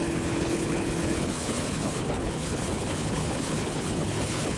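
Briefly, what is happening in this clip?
Motorboat engine running under way, with wind buffeting the microphone and choppy water rushing past the hull.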